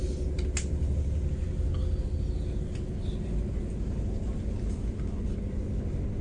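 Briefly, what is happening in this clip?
Steady low rumble of a passenger train running along the rails, heard from inside the carriage.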